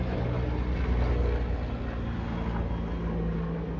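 A motor running steadily in the background, a low hum with a stack of steady tones, easing off slightly near the end.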